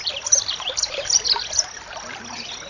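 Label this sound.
songbird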